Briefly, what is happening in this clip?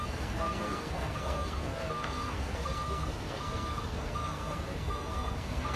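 Heavy diesel semi tractor running as it hauls a loaded lowboy trailer.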